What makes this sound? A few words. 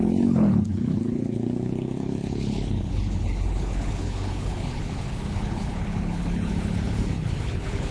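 bus engine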